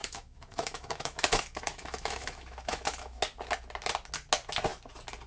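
Toy packaging being torn and pulled apart by hand without scissors, a rapid, irregular run of crackles and snaps.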